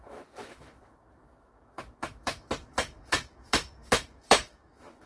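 Hammer blows on the steel parts of a Model A front axle assembly: a couple of light taps, then a quick run of about ten sharp strikes, roughly four a second, as a part is driven into place.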